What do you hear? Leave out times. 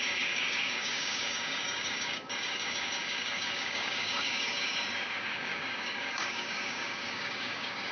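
An N-scale model diesel locomotive runs steadily as it pulls away from its uncoupled cars, opening with a short hiss.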